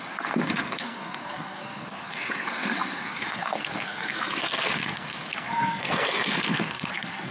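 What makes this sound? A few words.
kayak paddle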